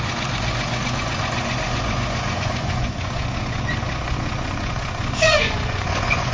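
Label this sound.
diesel truck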